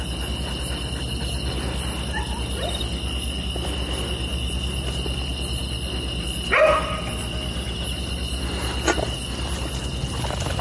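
Crickets chirp steadily in the background. About six seconds in, a dog gives one loud single bark, and a shorter, fainter sound follows about two seconds later.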